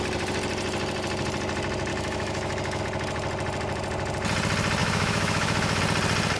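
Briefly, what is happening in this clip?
Engine of a two-wheel walking tractor running steadily as it pulls a digging implement along a potato row.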